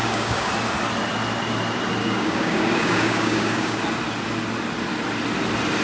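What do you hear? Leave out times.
R160A New York City subway train pulling out of the station and running past. Its wheels and motors make a continuous rumble, with faint steady high tones over it.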